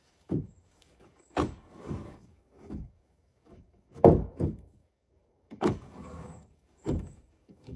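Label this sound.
impacts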